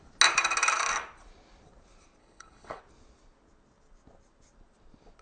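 Ground seasoning tipped from a small plastic dish onto a raw grouse: a brief gritty hiss of grains sliding off the dish about half a second in. A light click and a soft knock of the dish being handled follow a couple of seconds later.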